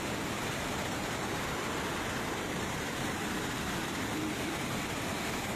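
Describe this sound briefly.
Steady rushing noise of muddy floodwater pouring down a washed-out hillside in heavy rain, even and unbroken throughout.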